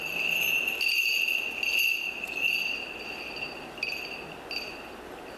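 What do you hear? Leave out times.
Small bells on the chains of a swinging censer jingling as the altar is incensed, with the bells clinking on each swing.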